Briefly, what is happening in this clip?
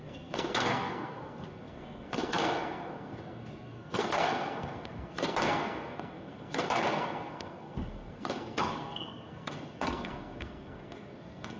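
Squash ball being struck back and forth with racquets and hitting the front wall during a warm-up rally on a glass court.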